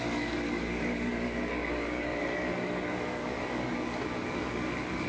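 A motor vehicle engine running close by over a steady wash of roadside traffic noise, its hum fading after the first second or two.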